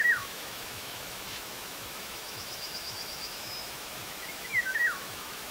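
Wild birdsong over a steady faint hiss: a short whistled phrase of falling notes sung at the start and repeated about four and a half seconds in, with a faint, high, rapid trill from another bird in between.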